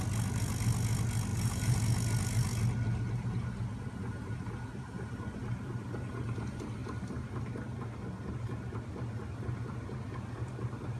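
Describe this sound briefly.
Homemade magnet-driven flywheel machine running, its spinning flywheel, shaft and coupled 24 V scooter motor giving a steady hum.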